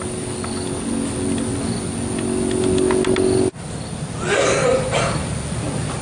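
Outdoor ambience with faint insect chirps about once a second and a steady low hum that cuts off abruptly about three and a half seconds in, followed a second later by a short noisy burst.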